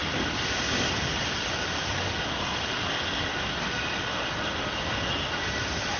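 Steady mechanical noise of an automatic bottle depalletiser and its production hall running, an even hiss with a few faint steady high tones and no separate knocks.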